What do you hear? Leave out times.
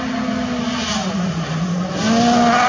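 Hyundai i20 WRC rally car's turbocharged four-cylinder engine driven flat out on gravel, revving up and dropping again and again through gear changes and lifts for corners, over the hiss of gravel and tyres.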